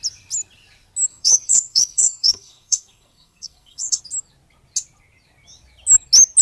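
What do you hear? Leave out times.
Orange-bellied flowerpecker (kemade) singing.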